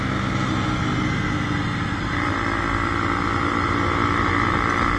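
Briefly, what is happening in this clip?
Motorcycle engine running at road speed, heard from on board the bike. Its pitch rises and falls with the throttle.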